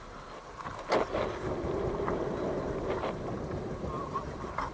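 Steady wind and water noise on a small fishing boat, with one sharp knock about a second in.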